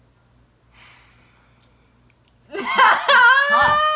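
A young woman bursts into loud, high-pitched laughter, a squealing held note, about three seconds in after a near-silent pause.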